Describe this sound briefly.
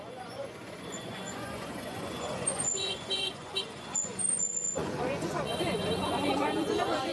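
E-rickshaw horn beeping.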